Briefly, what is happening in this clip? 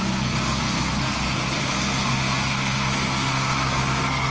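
Breguet 14 biplane's propeller engine at full power on its take-off run.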